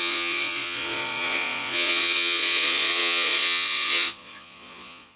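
A spinning wooden stool leg being shaved to a taper in a plywood taper jig: a steady, loud shaving and machine noise that swells about one and a half seconds in. It cuts off sharply about four seconds in, leaving a faint sound that dies away.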